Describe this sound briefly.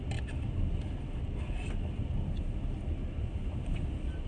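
Passenger train running, a steady low rumble of wheels on track heard from inside the carriage.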